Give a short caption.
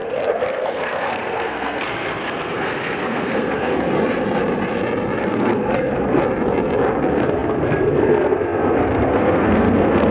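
A McDonnell Douglas F-15 Eagle's twin Pratt & Whitney F100 turbofans running loud as the fighter climbs away and banks overhead. The jet noise is steady.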